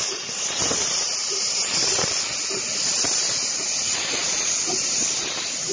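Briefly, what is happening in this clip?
A 15-inch-gauge RH&DR steam locomotive hissing loudly as it vents steam from its open cylinder drain cocks while moving slowly along the platform.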